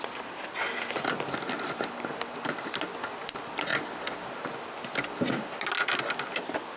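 Irregular clicks, taps and short scrapes from hands working the tonearm and mechanism of a TEAC CF-330 turntable, over a steady faint hiss.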